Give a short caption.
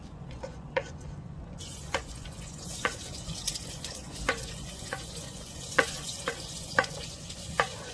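Sliced onions sizzling as they go into a hot aluminium pot over a wood fire.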